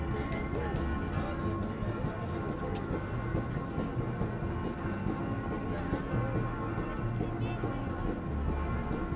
Prague - Old Town Square, Prague
The Old Town Square, Prague.